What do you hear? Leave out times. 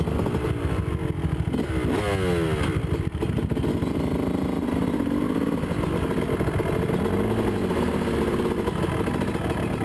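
Dirt bike engine idling with a steady low pulse.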